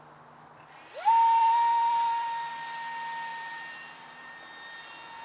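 Electric ducted fan of a 3D-printed RC seagull model spooling up about a second in: a quickly rising whine that settles into a steady high whine, growing louder and softer as the model flies around.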